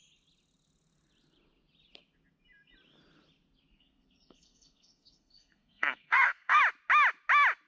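Crow locator call blown in a quick string of five caws, one short and then four loud ones, each rising and falling in pitch: a hunter's crow call used to make a turkey gobbler shock-gobble. Faint songbird chirps come before it.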